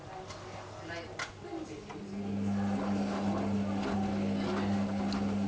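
Beko front-loading washing machine on its Mini 30° cycle: the drum motor starts about one and a half seconds in with a steady hum and the wet laundry tumbles in the drum, with a few light clicks.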